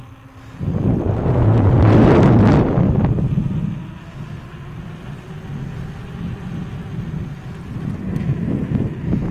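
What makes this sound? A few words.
wind noise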